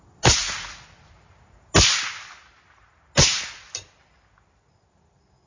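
Three suppressed rifle shots about a second and a half apart from an 11.5-inch carbine fitted with a DDC Enticer S stainless steel suppressor. Each is a sharp crack with a short fading tail. A shorter, fainter crack follows just after the third shot.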